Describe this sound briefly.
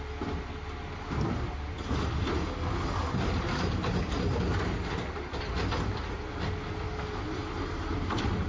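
Garbage truck running with a steady low rumble.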